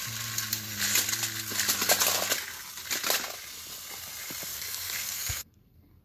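Battery-powered Thomas & Friends toy engines running on plastic track: a steady electric motor hum that stops about two and a half seconds in, over crackling and rustling clicks. The noise cuts off abruptly about five and a half seconds in, leaving faint room tone.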